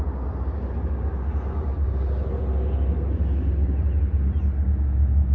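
Distant road traffic: a steady low rumble that grows slowly louder.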